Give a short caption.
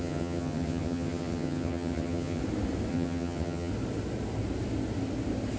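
Steady low hum inside a Delhi Metro car standing at the platform with its doors shut: the car's air-conditioning and on-board electrical equipment running.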